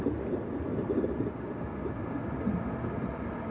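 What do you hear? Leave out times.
Muffled underwater ambience: a steady low rumbling with the hiss of surf and wind cut away, and a faint steady drone of tones above it.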